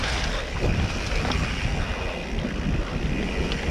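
Mountain bike rolling slowly over a dirt trail: wind buffeting the camera microphone, with the tyres on dirt and scattered small knocks and clicks from the bike rattling over bumps.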